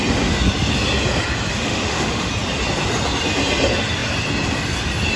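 Intermodal freight cars of a Florida East Coast Railway train rolling past close by: a steady rumble of steel wheels on rail, with faint high squealing from the wheels.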